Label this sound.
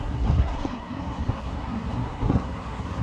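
wind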